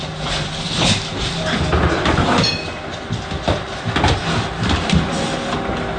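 Microwave oven running with a steady hum, with scattered knocks and clatters of things being handled.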